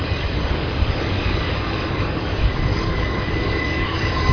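Freight train of autorack cars rolling steadily past: a continuous rumble of steel wheels on rail, with a faint high wheel squeal coming in near the end.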